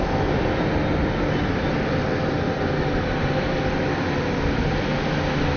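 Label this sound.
bulldozer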